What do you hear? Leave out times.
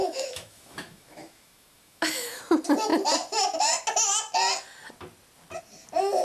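Baby giggling and laughing.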